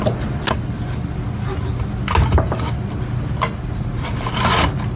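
Scattered clicks and knocks of handling: wooden offcuts and the compact circular saw being picked up and set down, the saw not running. A sharp click stands out about half a second in, over a faint low hum.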